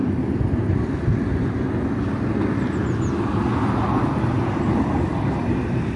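Outdoor background noise: a steady, flickering low rumble with a broad swell about three and a half seconds in, and a few faint, short, high chirps of small birds.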